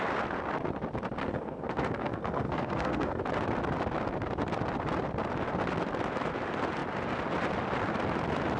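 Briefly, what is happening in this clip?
Strong wind buffeting the microphone.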